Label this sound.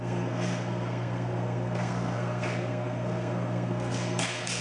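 vending machine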